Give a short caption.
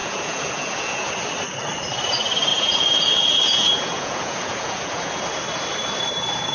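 Rainforest insect chorus: a steady high-pitched hum of insects.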